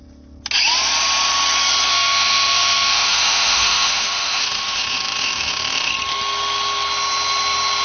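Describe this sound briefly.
Angle grinder with a thin cutoff wheel cutting stainless steel tubing.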